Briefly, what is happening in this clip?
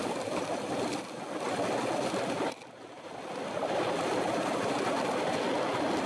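Wind rushing over the microphone of a camera on a road bike's handlebars while riding at speed, a steady rushing noise.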